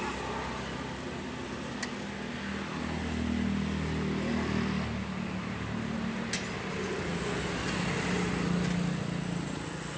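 Road traffic: motor vehicles passing, with engine noise swelling twice, plus a few short sharp clicks.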